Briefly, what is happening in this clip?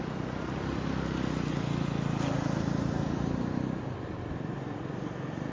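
Motorbike riding along a city street.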